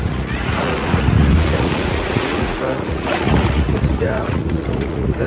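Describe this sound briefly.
A boat engine running steadily under wind buffeting the microphone and the wash of water.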